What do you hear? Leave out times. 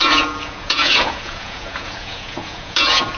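Metal spatula scraping and stirring fried tofu and cauliflower in sauce in a metal wok: about five scrapes, some with a short metallic ring, over a faint steady sizzle.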